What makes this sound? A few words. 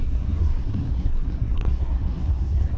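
diesel locomotive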